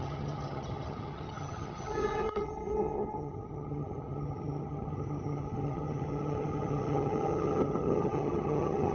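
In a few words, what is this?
train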